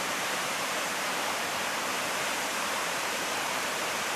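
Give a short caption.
Torrent of water rushing down a concrete dam spillway, a steady dense rush.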